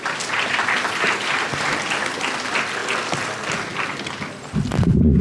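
An audience applauding, the clapping fading over about four and a half seconds, followed by loud low thumps about four and a half seconds in.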